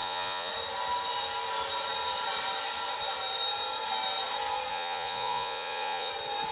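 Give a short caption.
Loaded coal hopper cars rolling slowly by with a steady, slightly wavering high-pitched squeal from the wheels and brakes as the train slows to stop.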